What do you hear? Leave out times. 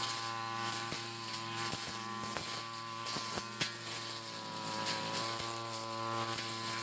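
Backpack brush cutter engine running at high revs while its blade cuts grass, with many sharp ticks as the blade strikes stems and ground.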